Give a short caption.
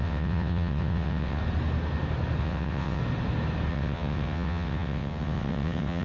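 Steady low drone of the marine diesel engines of a tugboat and a small cargo ship underway, over a haze of churning water.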